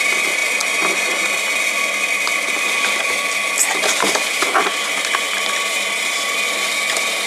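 A steady motor-like whine runs throughout, with a few light clicks and taps of metal and plastic as a nut is worked onto a bolt by hand behind a plastic housing, the clearest about four and a half seconds in.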